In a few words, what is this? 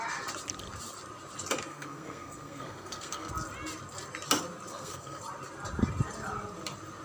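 ladle and pot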